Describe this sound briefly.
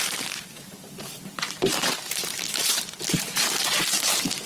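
Plastic shrink-wrap on a laptop box being slit with a fingernail and torn off by hand. Scattered small scratches and clicks are broken by several longer crinkling tears.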